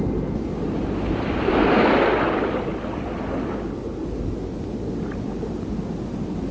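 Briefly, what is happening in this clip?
Sea surf breaking on a sandy beach.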